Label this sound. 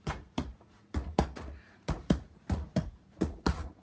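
punch bag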